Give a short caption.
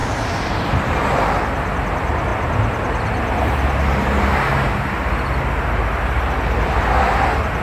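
Outdoor background noise.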